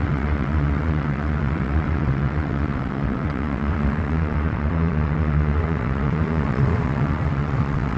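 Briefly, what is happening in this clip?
Steady low rumble of road traffic, unbroken and even, with no single event standing out.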